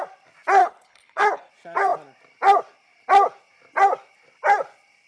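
Hunting dog barking at a tree with a raccoon treed in it: short, loud barks in a steady rhythm, about three every two seconds, nine in all.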